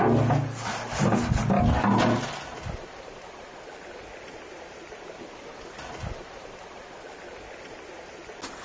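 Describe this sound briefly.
Gloved hands handling and rubbing an engraved brass container on dry, twiggy ground.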